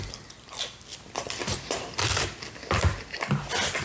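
Close-miked eating sounds of pepperoni pizza: wet chewing and mouth clicks with irregular crisp crackles, the strongest about three seconds in.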